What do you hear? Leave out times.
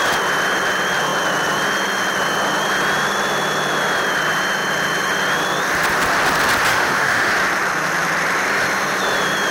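The electric motor of a radio-controlled model running under throttle, picked up by its onboard camera.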